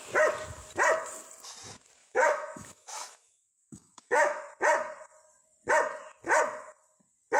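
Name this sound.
dog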